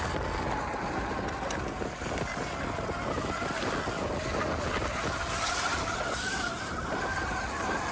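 Off-road motorcycle being ridden along a dirt track, a steady whine whose pitch drifts up and down with speed, over a heavy low rumble of wind and riding noise.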